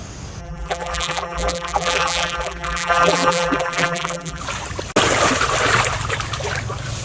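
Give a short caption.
Pool water splashing and sloshing as a person swims, in uneven bursts with quieter stretches between.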